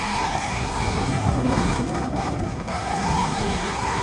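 Electric motor and gearbox of a BHR E-Race electric dirt bike whining under throttle while it is ridden on a dirt trail. The whine rises and falls with the throttle, dips a little past halfway through and climbs again, over a steady rushing noise.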